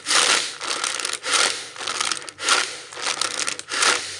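Paper-bag rebreathing: heavy breaths in and out of a brown paper bag, with a loud rush of air about once a second, four times. The paper crinkles and crackles as the bag fills and collapses.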